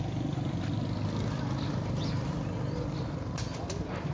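A motor vehicle engine running with a steady low hum that slowly gets quieter, and a few sharp clicks about three and a half seconds in.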